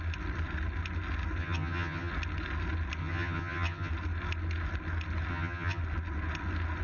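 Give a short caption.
Wind buffeting and road rumble picked up by a GoPro Hero 2 on the seat post of a moving road bicycle: a steady, loud, low rumble.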